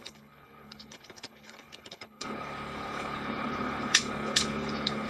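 A knife splitting a crayfish tail shell on a stainless steel bench, with scattered clicks and cracks of the shell. About halfway through a steady hum comes in suddenly and stays, with a couple more sharp clicks over it.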